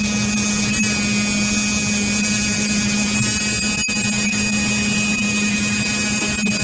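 Tattoo machine buzzing steadily as its needle works ink into skin.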